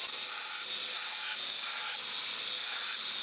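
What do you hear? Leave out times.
Belt grinder running with a steel knife blade held against the abrasive belt: a steady hiss of grinding.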